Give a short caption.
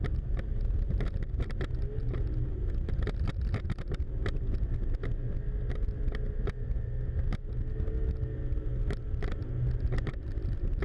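Twin outboard motors running steadily under heavy load, pulling a grounded boat on a tow line, with frequent short knocks throughout.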